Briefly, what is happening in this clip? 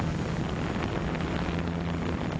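Quadcopter's electric motors and propellers buzzing steadily, heard from the camera on the craft, the pitch drifting up and down as the throttle is adjusted.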